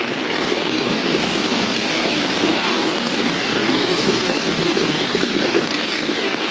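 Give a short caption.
Heavy rain pouring down, a steady dense hiss of the downpour.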